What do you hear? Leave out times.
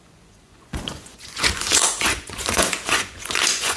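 Slime full of small foam beads being stretched, folded and squeezed by hand, giving repeated bursts of crackling and popping.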